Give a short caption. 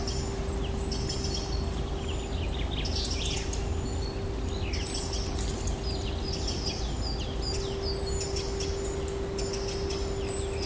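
Small songbirds chirping and trilling in quick, repeated short calls throughout, over a steady low background rumble and a faint steady hum.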